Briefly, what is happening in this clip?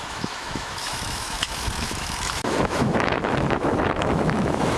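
Rushing wind and road noise from a bicycle rolling downhill, picked up by a camera carried by the rider.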